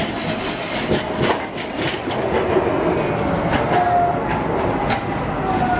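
Breda tram rolling past close by over track points, its wheels clicking and clacking over the rail joints and crossings. A thin whine slides down in pitch from about three and a half seconds in.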